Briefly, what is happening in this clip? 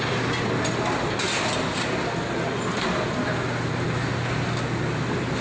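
Steady hum of the kitchen's exhaust hood.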